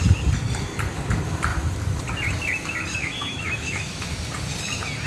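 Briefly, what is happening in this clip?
Small birds chirping and twittering outdoors, many short calls.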